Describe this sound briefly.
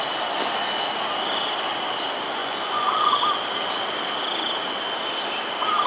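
A steady high-pitched insect drone.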